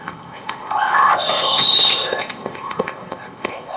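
Shouting voices from the sideline and crowd swell up about a second in, and a referee's whistle sounds for about a second in the middle, blowing the play dead. Scattered sharp knocks are heard throughout.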